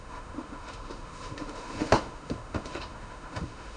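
Handling noise from unpacking a small portable welding machine: scattered small clicks and light knocks of the unit and its packaging, with one sharper knock about two seconds in.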